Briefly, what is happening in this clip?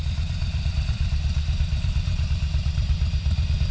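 Harley-Davidson Fat Boy's V-twin engine idling steadily.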